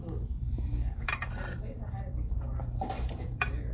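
Metal forks and spoons scraping and clinking against ceramic dinner plates, with a few sharp clinks: one about a second in and two near the end.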